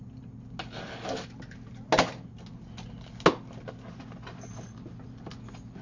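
A cardboard box being opened by hand: the packing tape is cut and the flaps are pulled apart, with cardboard rustling and two sharp knocks about two and three and a half seconds in, over a steady low hum.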